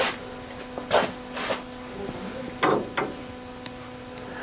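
Wood being handled on a workbench: about five brief scrapes and rubs as small pieces of toe rail are picked up and moved, over a faint steady hum.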